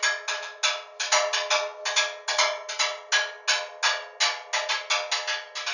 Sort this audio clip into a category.
Sound effects > Human sounds and actions